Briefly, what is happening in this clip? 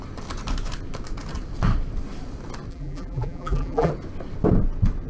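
Foil trading-card packs and a cardboard card box being torn and peeled open by hand: irregular tearing and crinkling of the wrapper, with scattered sharp clicks of cardboard and cards being handled.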